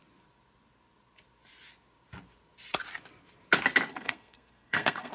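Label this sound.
plastic wrapper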